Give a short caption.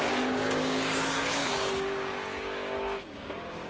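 Drag-racing cars' engines revving hard and pulling away one after another, pitch climbing and falling with each run, with loud tire noise from spinning wheels during burnouts. The sound breaks off abruptly and jumps to another car several times.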